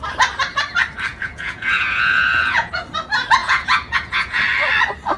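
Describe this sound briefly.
A person laughing in repeated short bursts, with high chirping sounds mixed in.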